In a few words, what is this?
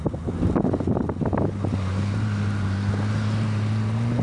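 car engine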